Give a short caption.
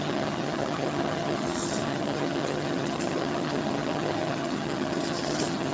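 Steady background noise, even and unbroken.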